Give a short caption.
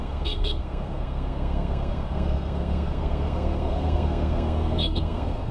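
Motorcycle engine running under way.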